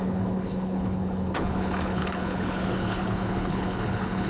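Power moonroof of a 2019 Honda Ridgeline sliding shut: a click about one and a half seconds in, then a steady electric motor whine, stopping with another click near the end. A steady low hum runs underneath.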